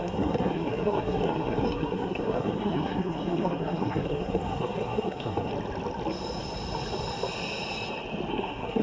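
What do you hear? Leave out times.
Scuba regulator breathing.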